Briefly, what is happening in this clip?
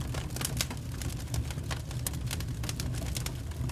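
Lump charcoal burning and crackling: a dense, irregular run of small clicks and pops over a low steady rumble.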